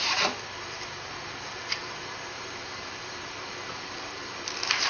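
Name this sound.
plastic bag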